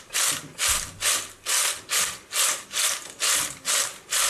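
Crisp fried cassava chips tossed in a glass bowl, rustling and rattling against each other and the glass in an even rhythm of about three shakes a second, as they are coated in chilli spice mix.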